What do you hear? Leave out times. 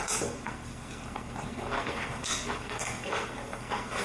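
Close-miked eating sounds: instant ramen noodles slurped and chewed, a string of short, wet mouth noises at uneven intervals.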